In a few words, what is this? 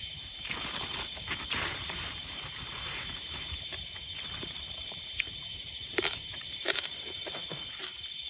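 insects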